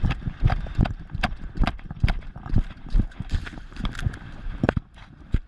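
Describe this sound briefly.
A dog running on wet sand with an action camera strapped to its collar.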